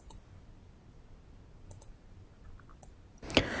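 A few faint computer mouse clicks, scattered over near silence, as windows are closed.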